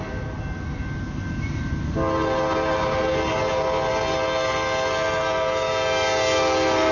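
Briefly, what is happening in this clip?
Norfolk Southern diesel freight locomotive sounding its air horn in five blasts of varied length.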